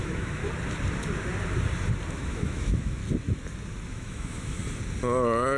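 Wind buffeting the camera microphone, a steady low rumble.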